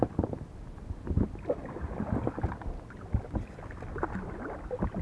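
Rowing an inflatable boat: irregular knocks and creaks from the oars in their oarlocks, with splashes and drips as the blades dip into the water.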